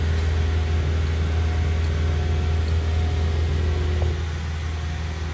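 Crane barge's engine running steadily with a deep, continuous hum; a higher tone in it drops away and the level eases slightly about four seconds in.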